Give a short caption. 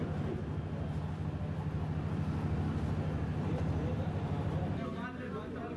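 A motor vehicle engine idling steadily close by, a low, evenly pulsing hum.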